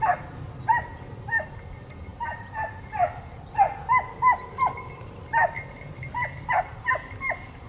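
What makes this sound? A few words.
dog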